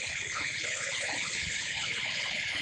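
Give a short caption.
River water flowing over rocks, a steady rushing hiss.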